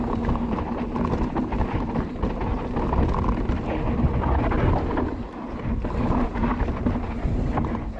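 Mountain bike riding down a dirt trail: tyres running over loose dirt and the bike rattling, with steady wind noise on the microphone.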